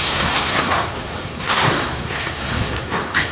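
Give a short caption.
Footsteps scuffing over a dirt and debris floor, a few uneven steps with rustling.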